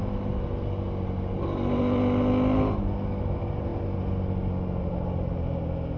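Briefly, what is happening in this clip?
Husqvarna Norden 901's parallel-twin engine and exhaust accelerating hard.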